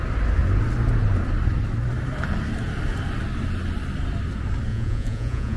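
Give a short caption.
Street traffic: car engines running and passing.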